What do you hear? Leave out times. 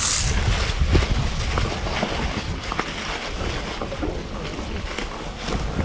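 Mountain bike riding over rough ground through tall dry grass: a steady rush of tyres and grass brushing the wheels and frame over a low rumble, with a few sharp rattles of the bike over bumps.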